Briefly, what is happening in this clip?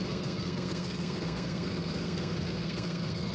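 Volkswagen 15.190 EOD city bus engine running at a steady speed while the bus drives, heard from inside the passenger cabin: a steady low engine drone over road noise.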